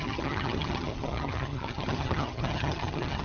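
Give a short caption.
Wind rushing over the microphone and a 2022 Pivot Firebird mountain bike rattling and clattering over loose rock at downhill race speed, its tyres crunching on gravel with frequent knocks from the chain and suspension.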